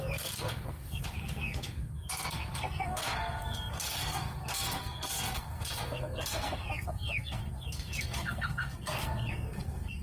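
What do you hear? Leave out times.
Ratchet wrench clicking in quick strokes as the half-inch nut on a steel gate-latch bolt is tightened, with chickens clucking.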